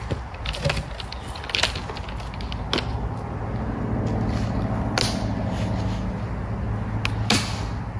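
Plastic bucket of loose, dry mineral mix being tipped and shaken out onto dry leaf litter: faint rustling and light clicks, with two sharp knocks, one about halfway through and one near the end.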